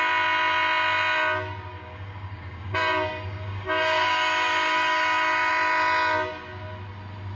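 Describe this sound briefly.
Freight train's EMD diesel locomotives passing with a steady low engine drone, and a multi-chime locomotive horn sounding two long blasts, a short one and a final long one: the standard grade-crossing signal.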